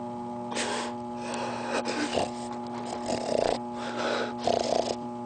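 A person straining and gasping in heavy, ragged breaths, with short groans about three and a half and five seconds in, the loudest moments. A steady hum runs underneath throughout.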